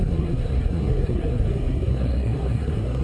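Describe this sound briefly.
Steady low cockpit rumble of an Airbus A320 rolling out on the runway just after touchdown, easing slightly as the aircraft slows.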